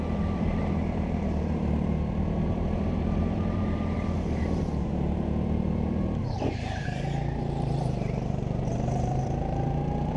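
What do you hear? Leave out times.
Go-kart engine running under the driver, its pitch rising and falling as it accelerates out of corners and lifts for them.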